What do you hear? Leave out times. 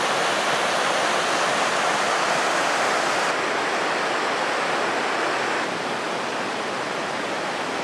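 Fast, muddy mountain river rushing over boulders.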